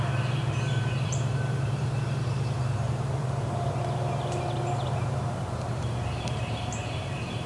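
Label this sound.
turkey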